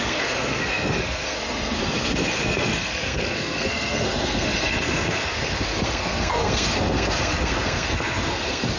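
Freight train of auto rack cars rolling past: a steady rumble of steel wheels on rail with irregular wheel clicks and a faint high-pitched wheel squeal. One sharper clank comes about six seconds in.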